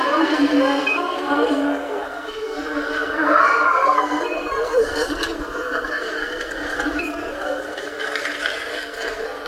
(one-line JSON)
{"title": "Sendung Radio FSK/Aporee in der Großen Bergstraße. Teil 3 - 1.11.2009", "date": "2009-11-01 21:00:00", "latitude": "53.55", "longitude": "9.94", "altitude": "34", "timezone": "Europe/Berlin"}